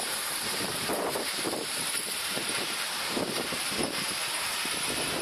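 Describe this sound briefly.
Mobile rubble screening plants and an excavator running together: a loud, steady mechanical din of diesel engines and vibrating screens, with uneven surges through the first two-thirds that thin out later.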